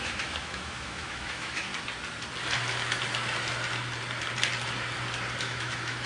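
HO scale model train rolling along the track: a steady running rattle with scattered light clicks from the wheels over the rail joints. A steady low hum joins about three seconds in.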